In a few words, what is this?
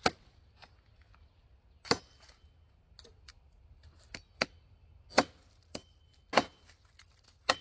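machete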